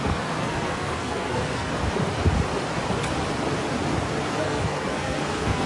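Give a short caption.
Fast-moving floodwater rushing through a street in a loud, steady roar of water, with a few low thuds.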